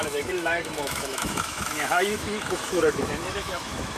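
People talking: speech that the recogniser did not write down.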